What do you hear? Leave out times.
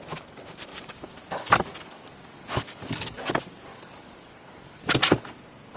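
Scattered light clicks and knocks as a bar clamp and a wooden stop block are fitted to the fence of a plywood crosscut sled, with the table saw switched off.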